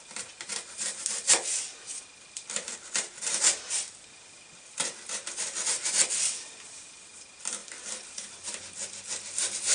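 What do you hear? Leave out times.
Kitchen knife slicing an onion thinly on a wooden chopping board: a run of irregular cutting strokes, each one a crisp slice ending in a tap of the blade on the wood.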